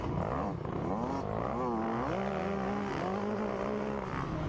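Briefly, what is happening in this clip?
Motocross dirt bike engines racing close up, revving up and down over and over with throttle and gear changes, the camera bike's own engine loudest with other bikes just ahead.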